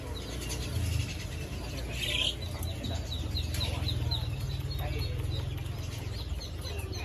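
Small bird chirping, short high chirps two or three times a second from about three seconds in, over a low rumble.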